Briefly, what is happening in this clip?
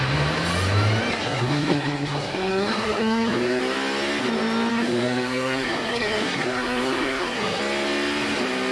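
Ferrari 458 GT2's V8 at full throttle, heard from inside the cockpit.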